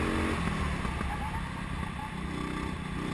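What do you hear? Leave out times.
Go-kart engine heard from onboard under throttle.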